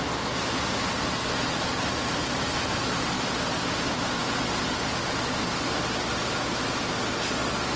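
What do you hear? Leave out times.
Steady rushing noise of fans and equipment running, with a constant low hum underneath.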